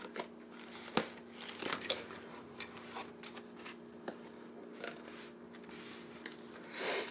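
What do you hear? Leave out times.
Packing tape being peeled and torn off a cardboard shipping box, with the cardboard flaps scraping and rustling as they are pulled open, in irregular short rasps. A steady low hum runs underneath.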